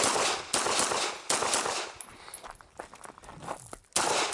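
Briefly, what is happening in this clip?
Semi-automatic pistol shots fired rapidly, mostly in quick pairs, each crack trailing off in a short ring, with brief breaks between strings.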